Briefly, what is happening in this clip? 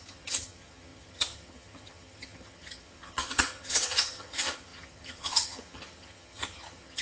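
Close-miked chewing and crunching as a person eats Thai papaya salad with pickled crab, biting into the crab shell piece by piece.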